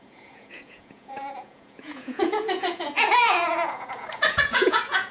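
One-year-old girl laughing: a couple of small sounds at first, then a run of loud, choppy baby laughter starting about two seconds in.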